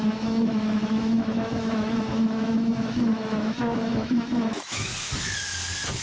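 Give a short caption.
Handheld electric power tool running under load, its motor whine wavering as an abrasive head scrapes rust off sheet steel.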